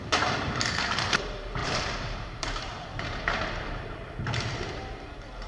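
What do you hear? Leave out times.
Live sound of an inline hockey game in a large sports hall: many sharp clacks and thuds of sticks, puck and bodies against the boards, over scattered shouts from players and a low steady rumble.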